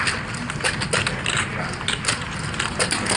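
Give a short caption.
Poker chips clicking against each other as a player handles and restacks his chips: an irregular run of sharp clicks.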